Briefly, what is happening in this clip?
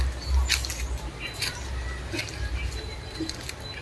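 Footsteps on dry leaf litter: scattered rustles and crackles.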